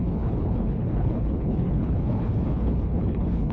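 Inside the cabin of a Blue Air Boeing 737 on descent, its turbofan engines and the airflow past the fuselage make a loud, steady, deep rumble, heard from a window seat beside the engine.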